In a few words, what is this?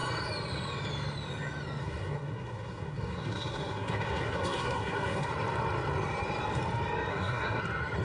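race car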